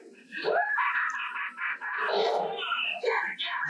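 A raised, drawn-out human voice with no clear words, sliding up in pitch just under a second in and carrying on to the end.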